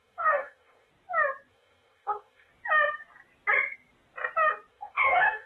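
Ring-necked parakeets giving a rapid series of short, harsh calls, many sliding down in pitch, about one every half second.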